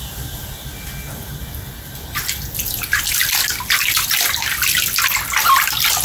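Water splashing and sloshing in a shallow foldable PVC dog pool as a hand scoops water over a small dog standing in it. It starts about two seconds in as quick irregular splashes, after a quiet stretch.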